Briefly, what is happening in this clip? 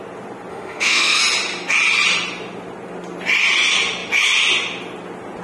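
Indian ringneck parakeets squawking: seven loud calls in three groups of three, two and two.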